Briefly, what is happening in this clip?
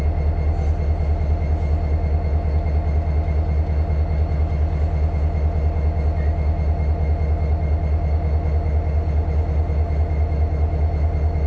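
Diesel engine of Union Pacific locomotive 4141, an EMD SD70ACe, running with a steady, evenly pulsing low rumble and a faint high whine.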